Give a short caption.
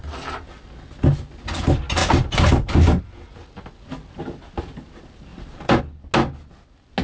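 Knocks and clatter of hand work on the boat's cabinetry.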